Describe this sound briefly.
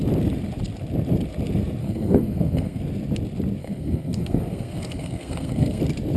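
Mountain bike riding over a bumpy dirt trail.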